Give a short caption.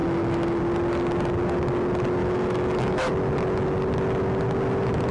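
Police patrol car at full acceleration during a pursuit, heard from inside the cabin as loud, steady engine and road noise.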